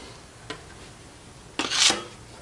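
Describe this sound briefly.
Drywall knife scraping joint compound across a plaster wall in about five separate strokes, smoothing the compound over reinforcing fabric.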